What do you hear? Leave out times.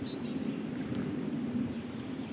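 Riverside ambience: a steady low rush from the fast-flowing Olt river.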